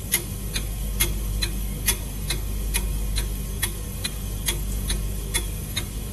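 A clock ticking steadily, a little over two ticks a second, the ticks alternating louder and softer, over a faint low hum.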